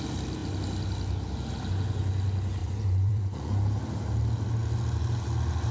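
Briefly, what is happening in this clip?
GE diesel-electric locomotive 4048 running as it hauls a passenger train past.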